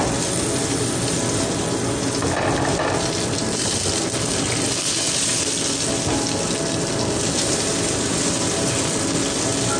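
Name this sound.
frying fish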